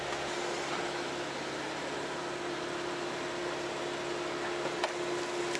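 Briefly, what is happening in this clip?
Walking excavator with a tree-harvester head working: its engine and hydraulics run with a steady whine, under scattered cracks and knocks of wood.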